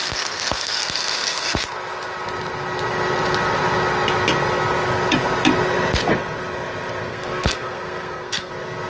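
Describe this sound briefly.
Stick-welding arc from a Multipro EG 200A SC inverter welder burning a 4 mm electrode at its maximum 200 amps. A few sharp clicks come as the arc is struck.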